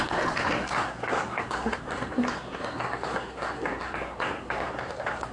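Applause from a small audience: dense clapping in the first second, thinning to scattered, fading claps.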